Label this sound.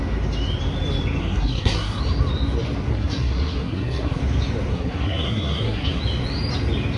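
songbird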